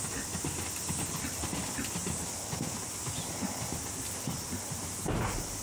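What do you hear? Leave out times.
Hoofbeats of a horse cantering on a sand arena surface: soft, irregular footfalls.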